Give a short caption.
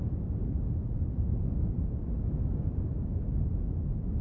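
Steady low rumbling noise, without pitch or rhythm.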